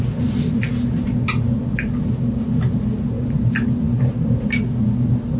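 A person eating: scattered short clicks and mouth smacks, about half a dozen, over a steady low hum.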